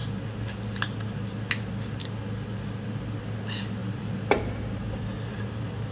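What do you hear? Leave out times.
Small clicks and taps from handling a paint jar and brush at the bench.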